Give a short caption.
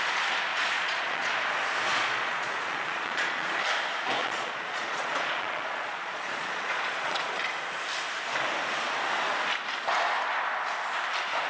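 Ice hockey play: skate blades scraping and carving on the ice, with sharp clacks of sticks and puck scattered throughout.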